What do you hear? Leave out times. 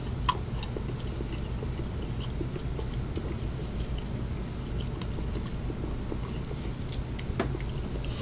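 A person chewing a mouthful of chocolate candy bar topped with scorpion: faint, scattered crunches and mouth sounds.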